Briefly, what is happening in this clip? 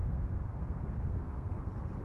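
Wind noise on the microphone, a low, uneven rush.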